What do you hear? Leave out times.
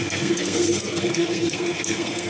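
Rotary bottle-capping machine of a water filling line running at speed: a steady hum with fast, continuous clicking and rattling from the turret and its capping heads.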